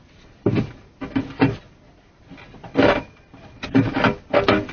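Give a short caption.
Rusty sheet-steel toolbox parts being handled on a workbench: irregular bursts of clattering, knocking and scraping metal, with short pauses between them.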